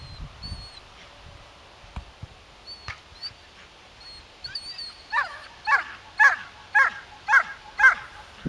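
German Shepherd giving six high yelps in quick succession, about two a second, each falling in pitch. Faint bird chirps sound behind.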